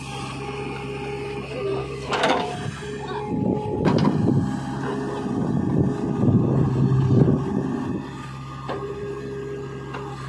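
JCB 3DX backhoe loader's diesel engine running with its hydraulics working the backhoe arm, a steady hum with a higher whine over it. A sharp knock comes about two and a half seconds in, and the sound grows louder and rougher from about three and a half to seven and a half seconds in as the bucket digs into the soil.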